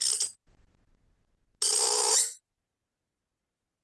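Reed qalam scratching across paper in two strokes: a short one near the start, and a longer steady one about two seconds in, each cutting off sharply.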